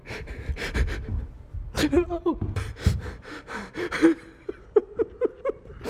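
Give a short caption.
A man breathing hard and gasping in fright.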